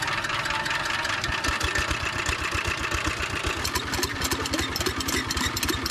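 Small irrigation water-pump engine running with a steady, even chug, its beat becoming regular about one and a half seconds in. From about three and a half seconds in, water splashes as it is poured into the hand-pump well head to prime it.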